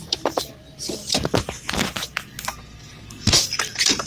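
A string of irregular sharp crackles, clicks and rustles, with short quiet gaps between them, the loudest about one and a half seconds in and near the end.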